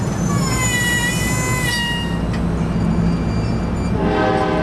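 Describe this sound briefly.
NJ Transit MultiLevel double-deck commuter coaches rolling past close by.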